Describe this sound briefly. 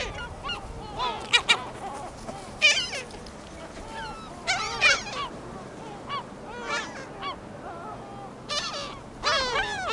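Gulls calling over and over, many overlapping cries, some in quick runs.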